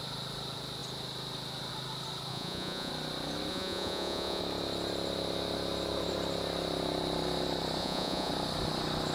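A vehicle engine comes in about two and a half seconds in, running at a steady pitch and slowly getting louder, over a steady high insect drone.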